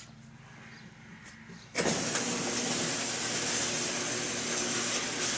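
Cliffhanger seamless gutter machine: a low hum for about two seconds, then the roll-former starts abruptly and runs steadily as formed gutter feeds out of it.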